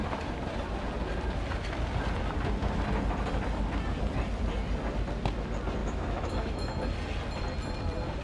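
Steam traction engine of the roller type driving slowly along a gravel track: a steady, rumbling run of its steam engine and moving iron wheels, with a faint ticking from about five and a half seconds in.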